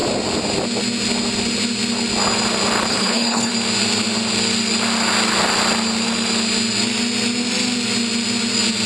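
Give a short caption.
TBS Discovery quadcopter's brushless motors and propellers running in flight as a steady buzzing hum.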